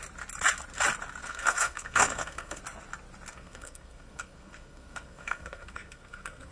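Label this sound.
plastic wrapper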